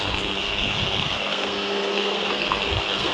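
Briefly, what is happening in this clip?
Outdoor ambience with a steady high insect hiss and a wavering buzz of a flying insect.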